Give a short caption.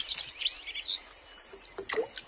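Water swishing in spells as a wooden gold pan is swirled in a shallow stream, over a steady high insect drone and birds chirping.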